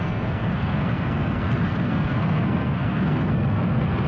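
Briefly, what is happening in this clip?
Loud, steady jet noise from a Mitsubishi F-2 fighter's single turbofan engine as it flies past.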